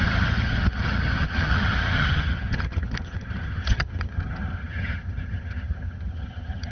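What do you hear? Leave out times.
Wind buffeting a GoPro action camera's microphone as a snowboard rides through snow.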